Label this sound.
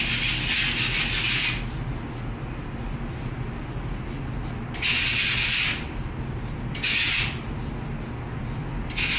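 hand sanding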